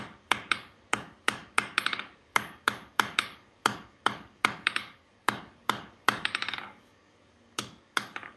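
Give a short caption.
Blacksmith's hand hammer striking a hot steel rod on an anvil, drawing out a point.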